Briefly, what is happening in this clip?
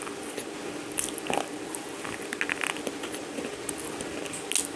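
Black slate pencils being bitten and chewed close to a clip-on microphone: irregular sharp, gritty crunches, with a few much louder snaps spread through.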